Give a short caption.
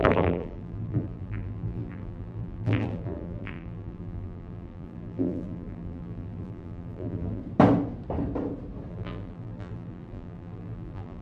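Pool break shot.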